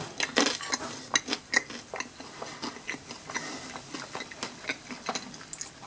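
A person chewing a mouthful of crisp pizza crust: quiet, irregular crunching clicks, a few louder ones in the first couple of seconds.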